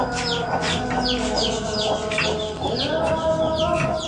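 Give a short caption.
Chickens clucking and calling, some with long drawn-out notes, mixed with short high chirps. A few sharp knocks from a knife cutting greens on a wooden board.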